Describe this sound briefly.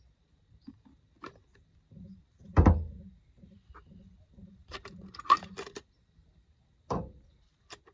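Jetboil camp stove parts being handled on a slatted metal table: the cup, lid and burner unit knocking, clicking and clattering in scattered short sounds.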